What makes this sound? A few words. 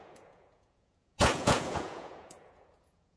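pistol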